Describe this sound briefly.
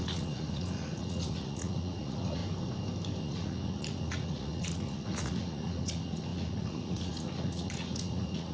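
Eating by hand: fingers squishing and mixing rice with pumpkin curry on a steel plate, with chewing and many small wet mouth clicks, over a steady low hum.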